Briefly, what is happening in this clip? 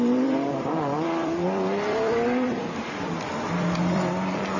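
Supercars accelerating hard away one after another, a Lamborghini Murciélago first: engines revving up in rising sweeps that drop back at each gear change, several times over.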